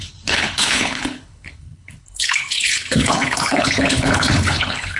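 A plastic water bottle's cap is twisted open with a short crackle about half a second in. From about two seconds in, still water is poured from the bottle into a plastic bowl, splashing steadily for about three seconds.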